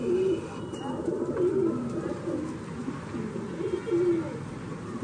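Domestic pigeons cooing: a run of low, warbling coos, one after another.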